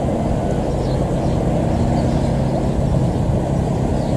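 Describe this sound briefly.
Steady low drone of a vehicle engine with a constant hum, holding level with no change in pitch.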